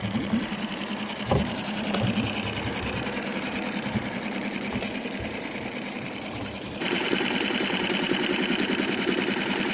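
A small Suzuki four-stroke outboard motor runs on an inflatable dinghy with a fast, even putter. It gets louder about six and a half seconds in.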